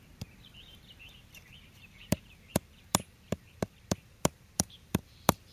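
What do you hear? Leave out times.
Sharp taps and knocks of a metal tool chipping at rock: a few.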